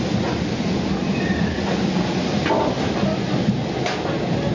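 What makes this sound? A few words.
train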